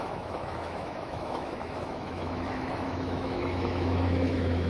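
Wind buffeting the microphone over the rustle of bicycle tyres rolling on gravel. About halfway in, the steady low engine hum of a passing motor vehicle comes up and grows louder.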